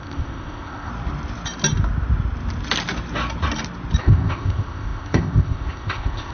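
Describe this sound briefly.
Scattered metal clinks and dull knocks from a cant hook biting and levering a log as it is rolled across a timber log bunk toward the sawmill.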